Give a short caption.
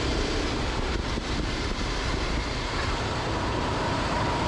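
BMW G650 Xcountry's single-cylinder engine running steadily under way, heard from on the bike, its note drifting slowly up and down with speed, over rushing wind and road noise.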